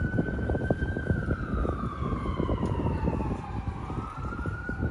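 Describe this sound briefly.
Emergency vehicle siren wailing.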